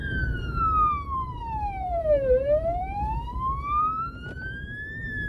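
Emergency-vehicle siren in a slow wail on a blood and medicine transport car, heard from inside the car. It falls from a high pitch to a low one over nearly three seconds, climbs back up, and starts to fall again near the end. A steady engine and road rumble runs underneath.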